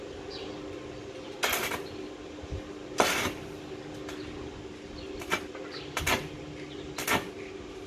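Stick (arc) welding on a steel balustrade rail: short crackling bursts as the electrode strikes and holds an arc for brief tack welds, two longer bursts followed by several shorter ones, over a faint steady hum.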